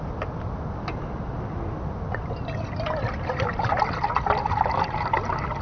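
Water pouring from a plastic canteen into a metal canteen cup. It starts about halfway through, runs for about three and a half seconds with the pitch creeping up as the cup fills, then stops.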